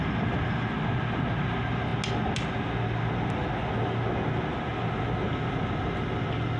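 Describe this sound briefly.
Steady running noise heard inside a moving Manila LRT Line 2 light-rail car: an even low rumble and hum from the car travelling along the track.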